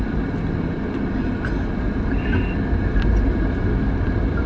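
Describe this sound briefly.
Steady engine and road rumble inside the cabin of a moving car.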